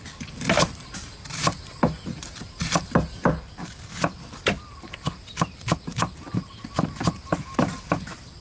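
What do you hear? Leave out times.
Chef's knife chopping shallots on a thick wooden chopping board: irregular, sharp knocks of the blade hitting the wood.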